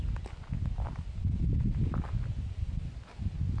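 Footsteps on a dirt and gravel driveway: a few irregular low steps with small scuffs and clicks, heaviest in the middle.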